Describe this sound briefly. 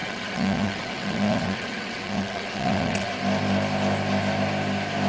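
Candy Nova CN146 front-loading washing machine running in its final rinse: a steady electric hum, with irregular surges and knocks from the turning drum for most of the first two thirds.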